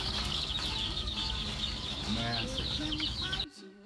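A crowd of baby chicks peeping continuously, many high, short peeps overlapping; it cuts off abruptly near the end.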